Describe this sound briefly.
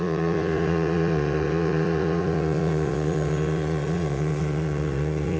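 A jon boat's outboard motor running under way.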